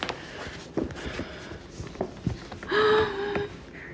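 A fabric handbag being handled and lifted: soft rustling with a few light clicks, likely from its handle fittings. About three seconds in comes a short held vocal 'ooh'.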